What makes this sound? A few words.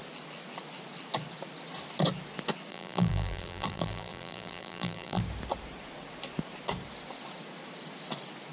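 hand tool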